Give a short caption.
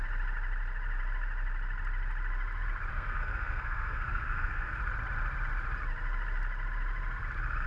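Motorcycle running at road speed under a constant rush of wind and road noise, its engine note dipping and rising several times.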